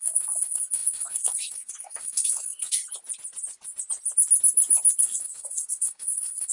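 Aerosol spray paint can hissing in short bursts as a first coat is sprayed onto small metal pedal tractor parts, with scattered small clicks. A quick run of rattling pulses comes about four and a half seconds in.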